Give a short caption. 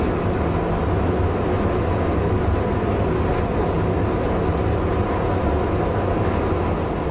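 Cab sound of a DB class 140 (E 40) electric locomotive running at a steady 80 km/h with a heavy freight train: a constant rumble of wheels on the rails with steady humming tones over it.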